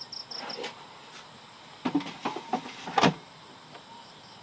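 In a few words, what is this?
knocks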